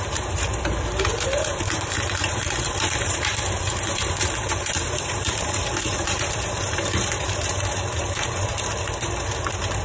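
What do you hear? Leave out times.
Wooden spatula knocking and scraping against a nonstick frying pan of risotto rice.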